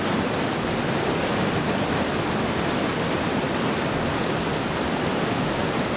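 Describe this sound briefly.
Steady rushing water: an even, unbroken hiss that holds the same level throughout.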